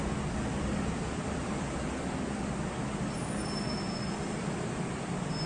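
An Island Line M-Train, a metro train, runs past the platform behind the screen doors as it slows into the station, a steady running noise with a low hum. Faint high thin whines come in from about halfway.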